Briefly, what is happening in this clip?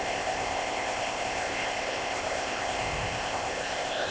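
Hot air rework gun blowing a steady rush of hot air onto a smartphone's glued glass back cover, heating the adhesive to about 70–80 °C to soften it before the cover is prised off.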